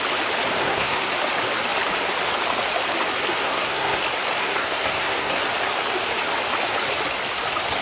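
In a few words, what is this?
creek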